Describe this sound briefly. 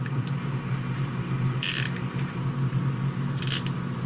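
Nylon zip ties being pulled tight through their ratchet heads.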